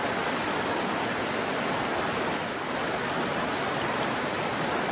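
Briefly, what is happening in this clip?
Creek water rushing steadily.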